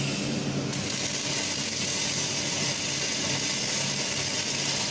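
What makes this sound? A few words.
welding arc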